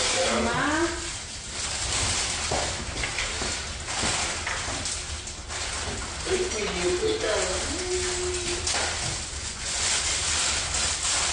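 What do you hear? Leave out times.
Indistinct chatter of several people in a room during a home meal, with scattered light clinks of dishes and utensils over a steady low hum.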